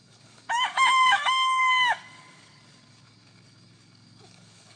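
A chicken crowing once, close by: a few quick short notes then one long held note, lasting about a second and a half.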